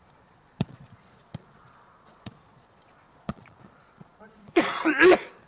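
Four sharp knocks, roughly a second apart, then a loud half-second burst of a person's voice near the end.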